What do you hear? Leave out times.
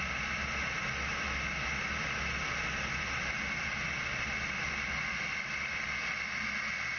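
Turbine engine of a CARF Viper model jet running steadily in flight, heard from a camera on the fuselage belly near the exhaust: a steady high whine over a heavy low rumble.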